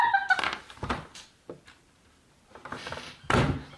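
A person's high-pitched squealing laugh at the start, a few small clicks, a short pause, then one loud, short burst of breathy noise about three and a half seconds in.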